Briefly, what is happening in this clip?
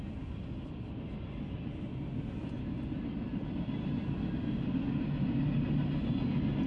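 Freight cars of a passing CSX freight train rolling by: a steady rumble of steel wheels on rail that swells and eases in level as the cars pass.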